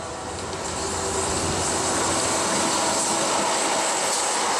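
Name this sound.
freight train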